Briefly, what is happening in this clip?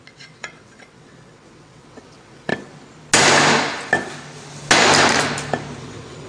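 Hammer blows on a steel punch set in the bore of an automatic washing machine's transmission housing.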